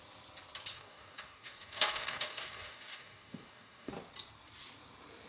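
Scattered light clicks and taps, with a brief pattering rustle about one and a half seconds in, as pickling spice is tipped into a pot of vinegar brine.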